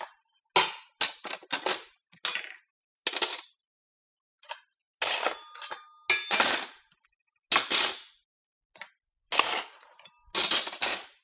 Sound effects > Objects / House appliances
Forks, knives and spoons being placed on a table. Recorded with Zoom H6 and SGH-6 Shotgun mic capsule.